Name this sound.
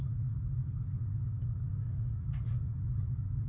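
hum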